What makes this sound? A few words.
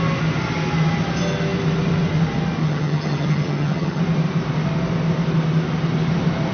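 train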